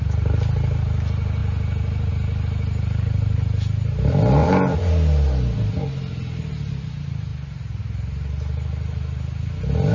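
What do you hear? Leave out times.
2017 Hyundai Veloster's four-cylinder engine heard through an exhaust with the rear muffler deleted and a free-flow Y pipe.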